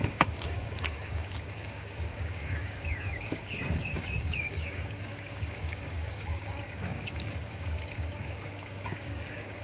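Wet chewing and mouth sounds as cooked beef head meat is torn apart by hand and eaten, with a sharp click just under half a second in. A few short high chirps come about two and a half to four and a half seconds in.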